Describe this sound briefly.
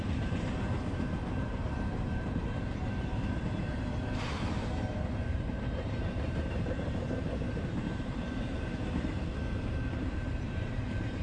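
Diesel freight train passing close.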